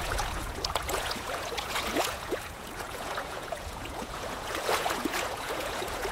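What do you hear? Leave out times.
Aquarium water bubbling and trickling as air from an air line rises through a goldfish tank, faint and continuous, with fine pops and irregular swells.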